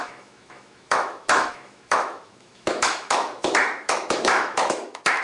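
Slow clap by a small group of men: single, widely spaced claps at first, then faster and overlapping from about two and a half seconds in, before it cuts off suddenly.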